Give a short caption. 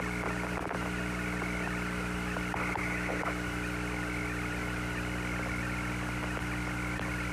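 Open Apollo 17 air-to-ground radio channel between transmissions.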